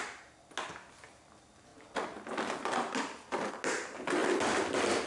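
Clear plastic tackle tray of squid jigs being handled: a clatter at the start, a single click about half a second in, then a run of plastic taps and rattles.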